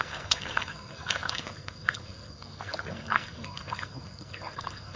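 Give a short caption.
Hands and feet sloshing and splashing in shallow muddy water, in small irregular splashes while groping for fish in the mud. A faint steady high tone runs underneath.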